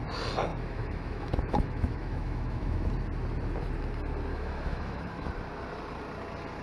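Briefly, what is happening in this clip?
The 1995 Toyota Land Cruiser Prado's 3-litre four-cylinder turbo diesel idles with a steady low hum, heard from inside the cabin.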